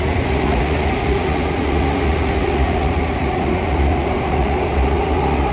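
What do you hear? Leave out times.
Inside a CT251 metro train car running through a tunnel: steady rumble of the train in motion.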